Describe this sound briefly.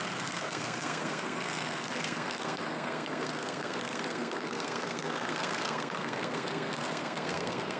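Model train of Union Pacific DD35 locomotives and Pacific Fruit Express reefer cars running along the track: a steady rolling rumble with scattered small clicks, growing louder as the train passes close by.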